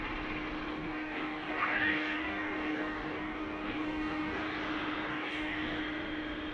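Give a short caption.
Airbus A330-300's Rolls-Royce Trent 700 jet engines on final approach and through landing.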